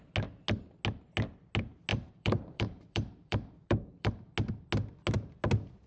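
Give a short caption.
Claw hammers driving nails through the slots of a window's nailing flange into the wall.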